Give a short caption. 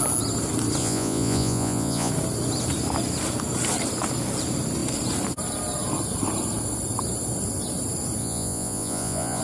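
Rural outdoor ambience: a steady high-pitched drone of insects such as crickets, with a couple of faint animal calls.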